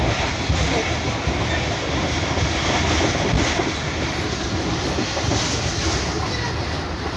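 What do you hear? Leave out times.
Subak Raftar Express passenger train running along the line, heard from inside the coach: a steady rumble of wheels on the rails.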